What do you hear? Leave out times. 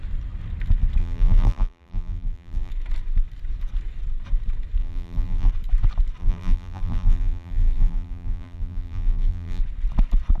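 Mountain bike being ridden fast down a dirt trail: tyre and trail rumble with frequent sharp knocks and rattles as it goes over bumps.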